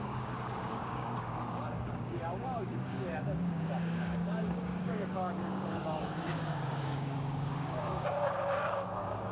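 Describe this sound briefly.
Race car engines lapping a circuit, their note rising and falling over and over as the cars accelerate, shift and brake.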